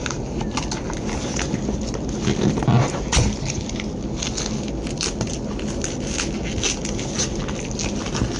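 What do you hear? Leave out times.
Wrapping and plastic film around books being torn open and crinkled by hand, picked at with fingernails rather than scissors.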